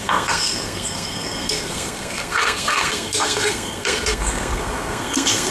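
Steel slotted spoon stirring thick masala in an aluminium pressure cooker, with scattered clinks and scrapes against the pot. Near the end water starts pouring into the cooker.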